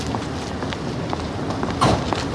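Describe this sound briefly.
Footsteps on paving over steady outdoor ambience.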